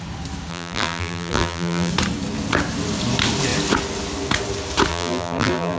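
Sharp hand slaps on an elephant's hide, about two a second at a fairly even pace.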